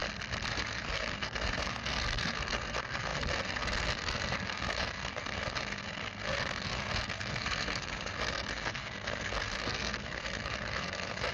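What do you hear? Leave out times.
A vehicle's engine running steadily as it drives along, mixed with wind and road noise picked up by a camera riding on the vehicle.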